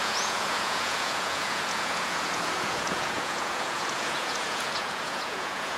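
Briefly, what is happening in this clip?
Outdoor park ambience.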